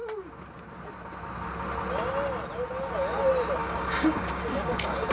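A boat's engine running steadily under way, with people calling out over it.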